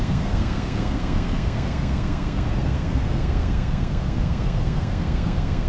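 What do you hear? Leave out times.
Strong wind blowing across the microphone: a steady low rush of noise with no words.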